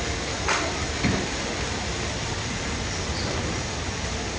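Steady hiss of shop ambience around an N-gauge model railway layout, with two sharp clicks about half a second apart about a second in.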